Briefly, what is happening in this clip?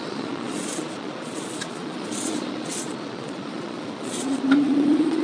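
Thin plastic food bag rustling and crinkling in short bursts as it is opened around a chicken feet salad, over steady street noise.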